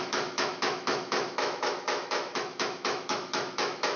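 Ball-peen hammer rapidly striking the sheet steel of a 1950 Chevy truck cab's lower panel, about four blows a second, with the panel ringing faintly under the blows. The rust-holed, puckered metal around the holes is being banged flat so it can be ground and filled. The hammering stops just before the end.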